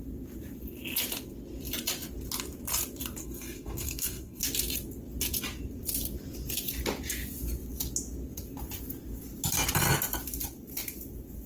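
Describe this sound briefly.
Food being prepared by hand in a stainless steel bowl: a knife slicing a carrot into rounds held in the hand, giving many short crunchy clicks, with the pieces dropping into the bowl.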